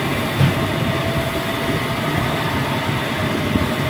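Steady low background rumble with a faint hum over it, with no distinct events apart from a brief low bump about half a second in.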